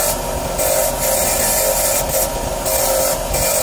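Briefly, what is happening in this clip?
Abrasive rubbing and scraping of hand or power-tool work, chopped into many short pieces with abrupt breaks between them.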